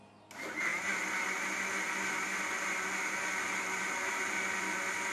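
Electric mixer grinder with a steel jar blending cold coffee: the motor switches on about half a second in and runs steadily at full speed, loud, with a high whine over the churning.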